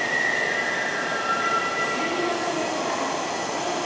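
E5 series Shinkansen train at the platform, its electrical equipment whining over a steady rumble; several high tones drift lower partway through and give way to lower ones.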